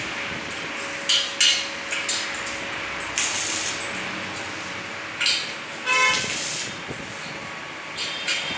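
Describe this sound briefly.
Electric arc welding on stainless steel tube: a steady crackling hiss from the arc, broken by short sharp bursts.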